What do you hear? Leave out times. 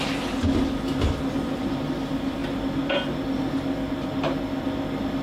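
Crushed tomatoes hissing as they hit a hot stainless-steel pan.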